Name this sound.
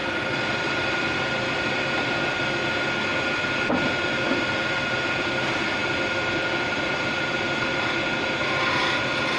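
wood lathe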